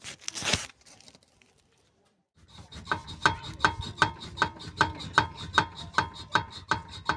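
Volvo XC70 front steering and suspension joints knocking in a steady rhythm, about two to three knocks a second, as the wheel is rocked back and forth; the knocks come from play in a worn tie rod and lower ball joint. A short rustle comes first.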